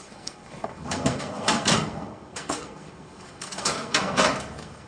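Metal baking tray sliding out of an oven on its wire rack, faint, with two short runs of scraping clicks and clatters.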